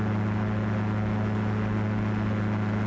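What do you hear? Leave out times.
Light aircraft engine and propeller running at a steady cruise, with wind rushing over the microphone in the open cockpit.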